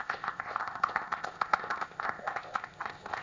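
A small crowd applauding, with many separate hand claps in an irregular patter.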